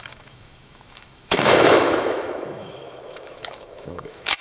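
A single shotgun shot from an Adler shotgun about one and a half seconds in, its echo dying away over a second or more. A short sharp click follows near the end.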